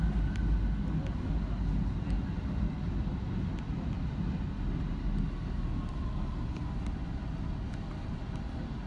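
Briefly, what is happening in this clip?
MTR South Island Line metro train running on its track, heard from the front of the train.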